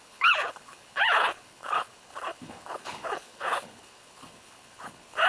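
Very young Yorkshire terrier puppy crying: a string of short, high squeaks and whimpers, the first two arching up and then down in pitch, about seven or eight in all.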